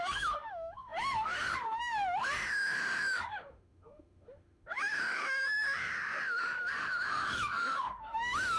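A small dog screaming in a string of long, high-pitched, wavering cries with short breaks between them. It is separation distress: the person the dog is attached to has gone out for a walk with the other dog.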